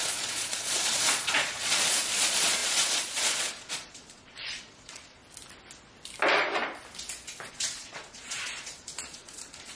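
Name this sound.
packaging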